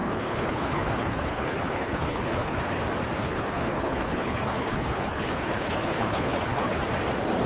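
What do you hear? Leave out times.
Fast river current rushing past a canoe hull, with wind buffeting the microphone.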